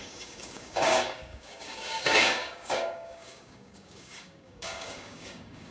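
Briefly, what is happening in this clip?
Steel frame sections being handled and knocked together: a few sharp metal clanks.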